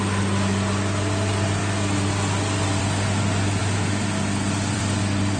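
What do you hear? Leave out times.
Kubota DC-70 rice combine harvester running steadily as it cuts and threshes rice.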